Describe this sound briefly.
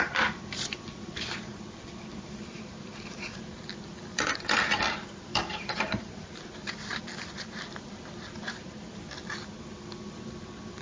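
Dry nori seaweed sheet crackling as it is handled and snipped with small scissors.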